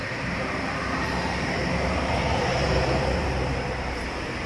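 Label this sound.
machinery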